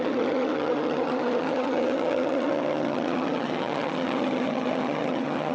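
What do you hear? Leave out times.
Class 91 electric locomotive pulling away from the platform.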